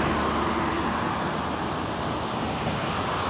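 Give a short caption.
Trams running slowly around a street-side turning loop, mixed with road traffic noise.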